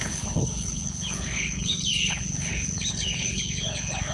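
Outdoor wildlife sound: an insect trilling steadily on one high note, with short chirping calls coming and going over it.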